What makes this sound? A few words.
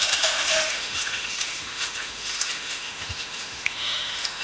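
pouring water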